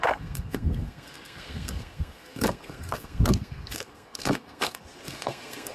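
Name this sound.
kitchen knife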